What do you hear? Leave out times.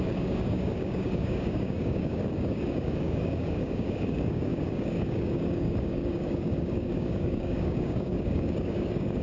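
Loud, steady wind roar on a motorcycle-mounted camera at cruising speed, with the Honda CBR1000RR sportbike's inline-four engine running underneath, its pitch drifting slightly up and down.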